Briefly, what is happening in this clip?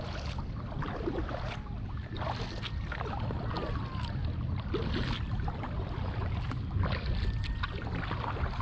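Kayak paddling: irregular splashes, drips and knocks of the paddle and water against the hull over a low rumble of water and wind.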